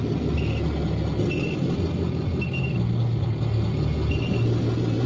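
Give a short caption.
A 1/10-scale RC Sturmtiger model tank driving slowly over dirt and grass: a steady low rumble.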